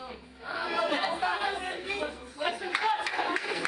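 Speech: a man talking in a room, with other voices around him.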